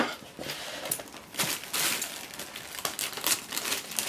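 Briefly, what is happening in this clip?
Clear plastic packaging crinkling in irregular bursts as it is handled and lifted out of a cardboard shipping box.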